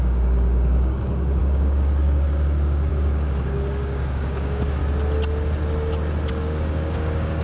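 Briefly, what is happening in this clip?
Case IH 1455 tractor's diesel engine running under load as it pulls a trailed sprayer out of a soft, wet plot where it had started to bog down.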